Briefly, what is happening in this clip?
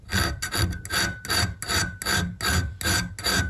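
Hand file stroking across the bare iron head of an antique nail puller clamped in a vise, filing down high spots.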